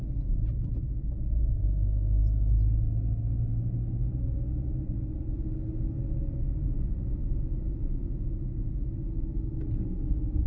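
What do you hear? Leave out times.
Car interior noise while driving: a steady low rumble of engine and road, with the engine's faint tone slowly rising and falling as speed changes.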